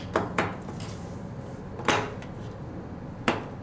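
Hard plastic toy padlocks clacking on the table and against each other as they are handled and set down: three quick knocks right at the start, another about two seconds in, and one more near the end.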